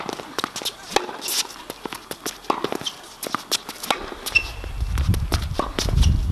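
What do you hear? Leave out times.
Tennis rally on an outdoor hard court: sharp pops of the ball off the racket strings and on the court, with footsteps on the court surface.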